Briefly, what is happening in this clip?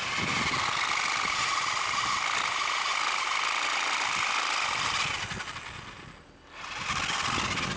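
Ryobi battery-powered pole saw cutting through a tree limb.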